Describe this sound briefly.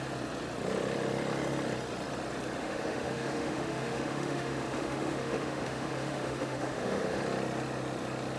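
Quad-bike ATV engine running as it rides along, holding a fairly steady pitch.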